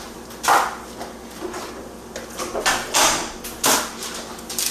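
Raw chicken thighs set down on a foil-lined baking pan: four short slaps and crinkles of the aluminium foil, one about a second in and three close together in the last two seconds.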